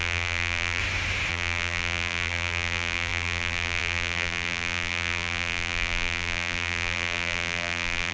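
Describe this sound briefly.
Steady, even hiss, strongest in the upper-middle range, with a low hum underneath and no distinct events.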